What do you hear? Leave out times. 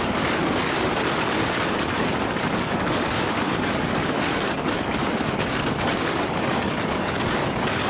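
Steady rush of wind buffeting the microphone over the rumble of a moving vehicle.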